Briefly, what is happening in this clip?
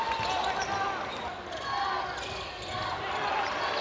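Basketball game court sound: a ball dribbled on a hardwood floor, with players' and spectators' voices echoing in the arena.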